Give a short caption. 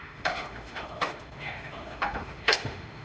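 Irregular sharp metal clicks and clanks of tools and parts being handled.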